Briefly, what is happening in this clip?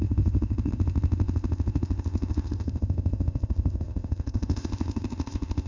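Big-bored Honda 400EX quad's four-stroke single-cylinder engine: a short burst and a brief lull.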